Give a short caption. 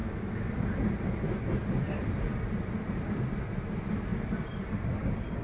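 Passenger train running, heard from inside the carriage: a steady noise of wheels on track with a low hum underneath.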